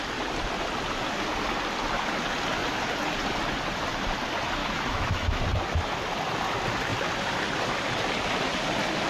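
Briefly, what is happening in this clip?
Small mountain stream splashing down a rocky cascade.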